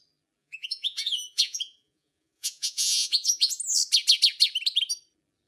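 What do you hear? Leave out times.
Small bird chirping and twittering: quick runs of high, rapid chirps in about five bursts, separated by short gaps of dead silence.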